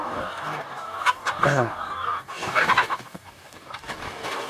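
Chickens clucking: several separate short calls spread across a few seconds.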